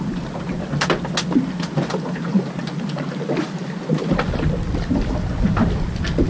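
Sounds aboard a small boat at sea: irregular knocks and clicks over a steady low hum, with wind rumble on the microphone from about four seconds in.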